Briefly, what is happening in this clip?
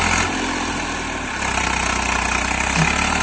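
Eicher 380 tractor's diesel engine working under load as it drags a cultivator through wet soil.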